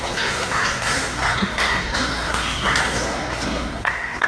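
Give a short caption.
A table tennis ball clicking sharply.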